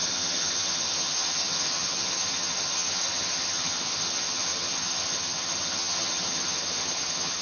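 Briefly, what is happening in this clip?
AMIX PT-100 horizontal band sawmill running idle with no log in the cut: a steady mechanical whir with a strong hiss.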